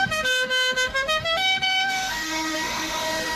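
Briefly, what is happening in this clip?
Multi-tone vehicle air horn sounding a held chord.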